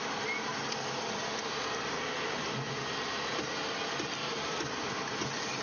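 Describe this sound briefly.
LAV III armoured vehicle's diesel engine running steadily, heard from inside the hull as a constant loud drone.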